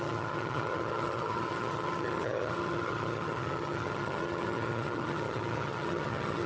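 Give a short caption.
Steady multi-tone hum of supermarket refrigerated display cases and ventilation, unchanging throughout, with faint voices of other shoppers now and then.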